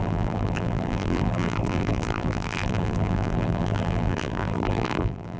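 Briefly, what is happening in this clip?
Watermelon being bitten and chewed.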